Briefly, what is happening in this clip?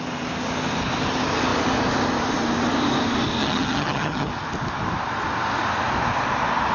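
A-10 Thunderbolt II's twin turbofan engines droning steadily as the jet passes overhead, mixed with road traffic.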